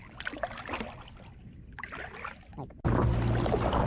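Paddle dipping and dripping water on a calm river, soft splashes from a paddleboard. About three seconds in, the sound jumps to a louder steady low hum.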